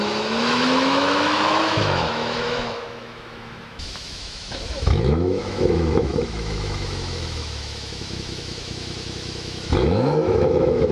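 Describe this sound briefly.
BMW M235i turbocharged straight-six driven hard.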